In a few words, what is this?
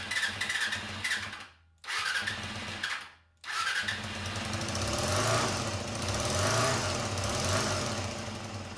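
motorcycle engine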